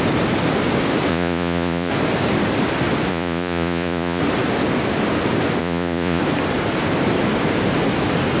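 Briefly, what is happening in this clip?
Ocean surf, waves breaking and washing up the beach: a steady rush of water noise with no single crash standing out.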